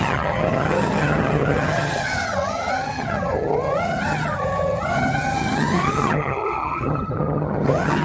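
FPV quadcopter's brushless motors whining, their pitch rising and falling constantly with the throttle as the drone manoeuvres. The pitch swoops down and back up several times, with a deeper dip near the end.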